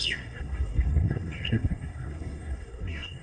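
Birds chirping in short calls, over an irregular low rumbling with soft thuds that is loudest in the first half.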